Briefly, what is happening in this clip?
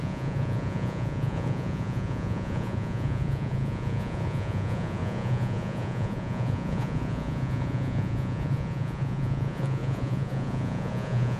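ATV engine running steadily while riding along the trail.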